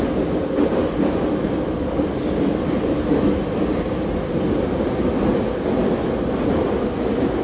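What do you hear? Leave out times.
81-717.5/714.5 'Nomernoy' metro train heard from inside the car, running through the tunnel with a steady rumble and wheel noise.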